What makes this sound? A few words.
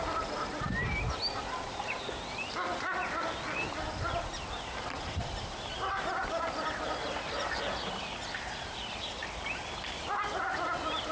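turkey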